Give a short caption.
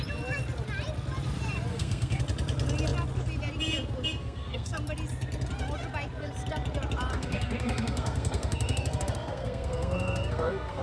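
Ride in an open auto-rickshaw through busy street traffic: a steady low rumble of the moving vehicle and passing motorbikes, with repeated short high beeps and voices from the street.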